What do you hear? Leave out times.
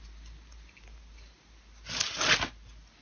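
Pliers gripping and working a small brass terminal to pull a copper strip off it: scattered light metallic clicks and scrapes.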